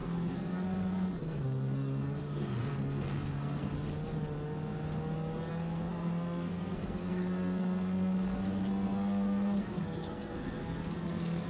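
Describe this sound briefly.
Peugeot 205 rally car's four-cylinder engine heard from inside the cockpit, driven hard. The revs rise and fall with gear changes.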